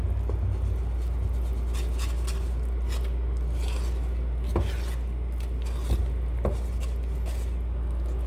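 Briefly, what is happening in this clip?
Wire whisk stirring thick pancake batter in a bowl, with irregular clicks and scrapes of the wires against the bowl over a steady low hum.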